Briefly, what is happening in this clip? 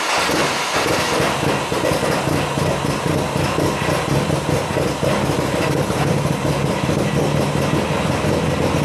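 Chevrolet Corsa's 2.0 8-valve four-cylinder engine heard from behind at the tailpipe, running through a newly fitted exhaust manifold.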